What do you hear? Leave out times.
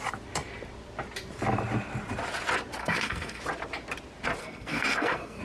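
Small brass reel parts clicking and tapping as they are handled and worked by hand.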